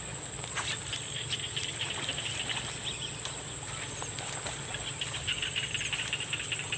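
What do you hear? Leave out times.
Rural field ambience: a steady high insect whine and low hum.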